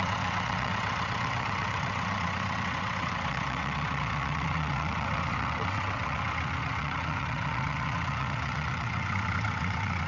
tractor arriving - tractor leaving
stafsäter recordings.
recorded july, 2008.